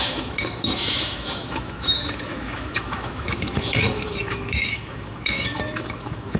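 Metal spoon and fork clinking and scraping against a ceramic plate while eating fried rice, with several sharp separate clinks.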